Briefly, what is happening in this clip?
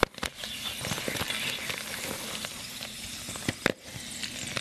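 Blocks of dyed gym chalk being crushed and crumbled by hand into a bowl of water.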